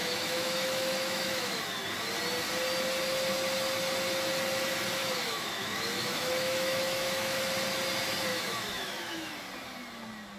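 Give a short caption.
Bosch Powermax 1700 W vacuum cleaner's freshly repaired motor switched on for a test run after reassembly.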